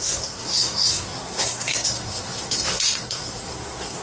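Insects chirping, with a pair of short high chirps about a second in over a faint steady high drone, and a few short sharp knocks scattered through.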